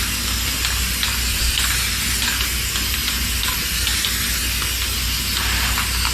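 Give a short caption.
Aerosol spray paint can hissing as paint is sprayed onto a car's bare steel floor pans.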